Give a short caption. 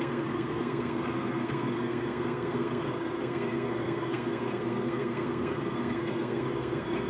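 Logan metal lathe running steadily while a new jobber drill bit in the tailstock chuck bores into the spinning workpiece, drilling quickly. The motor and drive give an even hum with constant tones.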